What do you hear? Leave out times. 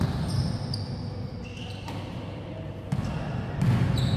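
Basketball being bounced and played on a hard indoor court, with repeated sharp thuds of the ball, short high sneaker squeaks and players' indistinct voices, all echoing in a large gym hall.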